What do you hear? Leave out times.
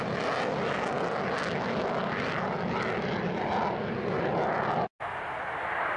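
Loud, steady jet engine noise from military fighters flying past.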